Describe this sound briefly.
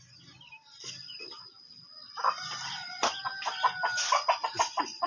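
Bird calls.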